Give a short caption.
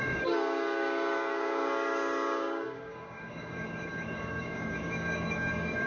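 A Grand Trunk Western EMD locomotive's Nathan P5 five-chime air horn blows the grade-crossing pattern: long, long, short, long. Its mechanical bell rings steadily throughout, and the diesel engine can be heard running before the first blast.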